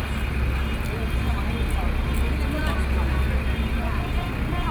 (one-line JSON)
{"title": "漁人碼頭, Kaohsiung City - In the dock", "date": "2014-05-21 18:10:00", "description": "In the dock, china Tourists, Sound from Ferry\nSony PCM D50+ Soundman OKM II", "latitude": "22.62", "longitude": "120.28", "altitude": "3", "timezone": "Asia/Taipei"}